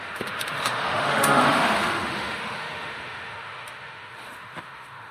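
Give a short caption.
Light metal clinks of hand tools working at the base of a hydraulic bottle jack being taken apart.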